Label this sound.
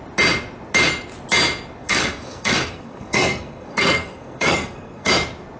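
hammer on anvil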